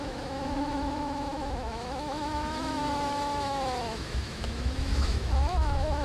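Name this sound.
cat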